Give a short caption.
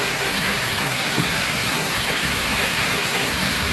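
Small garden waterfall splashing steadily down stepped rocks into a pond, with rain falling on the water's surface.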